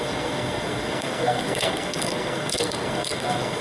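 Small scissors snipping through a thin wooden cutout: a few faint, short snips spread over a couple of seconds.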